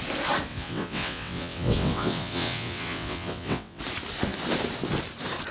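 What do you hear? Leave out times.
Packaging being handled: a monitor panel in its white protective wrap is drawn out of a cardboard box and turned over, giving irregular rustling, crinkling and scraping.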